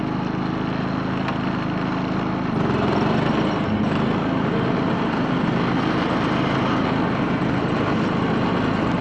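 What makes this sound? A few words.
lawn tractor engine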